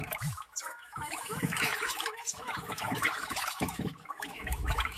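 Liquid sloshing and swirling in a plastic drum as it is stirred round with a wooden stick.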